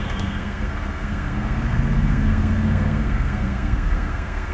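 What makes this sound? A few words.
mechanical hum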